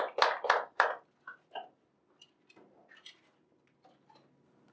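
Small audience clapping, dying away about a second in. Then a few faint scattered taps and rustles as papers and a folder are handled.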